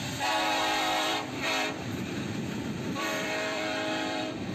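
Freight train's air horn sounding a long blast, a short one and another long one, over the low rumble of KCSM diesel locomotives and freight cars rolling past.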